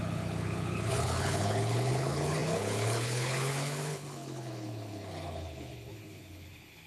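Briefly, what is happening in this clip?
Turbocharged 5.3-litre V8 running steadily.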